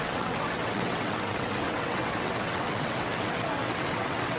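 Heavy downpour: rain hissing steadily on the road, mixed with the rush of floodwater running across the tarmac.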